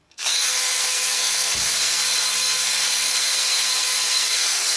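Red cordless power ratchet running steadily for about four and a half seconds with a thin high whine, turning a bolt on the cylinder head of a 5.7 Hemi during teardown. It starts about half a second in and stops suddenly just before the end.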